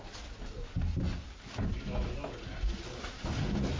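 A few dull thumps and knocks as furniture is carried through a hallway, about a second apart, with faint voices in between.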